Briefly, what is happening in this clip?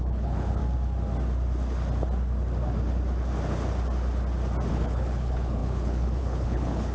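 Passenger boat under way: a steady low engine drone under the rushing, hissing water of the wake, with wind buffeting the microphone.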